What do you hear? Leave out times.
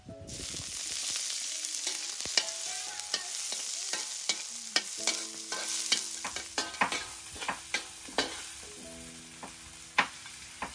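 Meat stir-frying in a hot wok.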